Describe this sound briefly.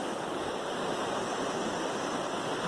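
Rushing water of a rocky stream and its small cascades, a steady wash that grows louder as it is approached.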